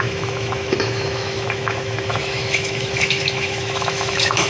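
Coconut-milk sauce simmering in a frying pan, with a few light clicks of a plastic spatula against the pan over a faint steady hum; one sharper knock near the end.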